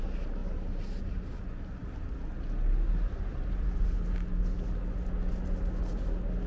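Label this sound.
engine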